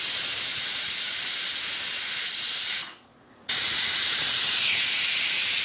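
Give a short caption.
Stovetop pressure cooker whistling: steam jetting out under the weight valve as a loud, steady hiss in two releases.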